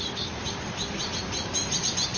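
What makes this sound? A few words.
birds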